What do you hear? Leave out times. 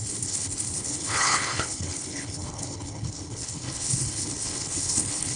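Breadcrumbed onion rings sizzling in hot oil in a frying pan.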